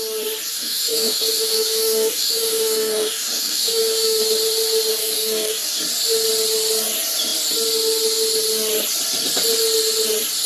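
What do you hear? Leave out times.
Angle grinder with a sanding drum running against wooden lamp-shade slats.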